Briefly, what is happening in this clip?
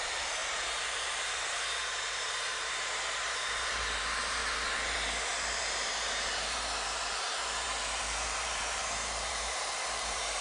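Electric drill spinning a brass wire brush against a steel tractor flywheel to scrub rust off around its edge: a steady whir with a scraping hiss.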